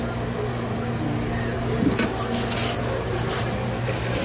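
Steady low mechanical hum, with two quick light knocks about two seconds in.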